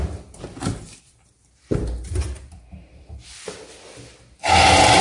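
A plastic container and salt-crusted pork being handled, a few scattered knocks and scrapes. Near the end a kitchen tap is turned on and water runs steadily into the sink, to rinse the curing salt off the meat.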